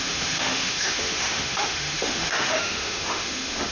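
Dried-parsley shaker jar shaken over a glass mixing bowl: a series of short shakes, with one sharper knock about two and a half seconds in, over a steady hiss.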